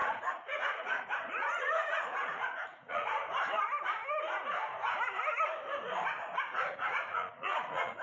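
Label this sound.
dogs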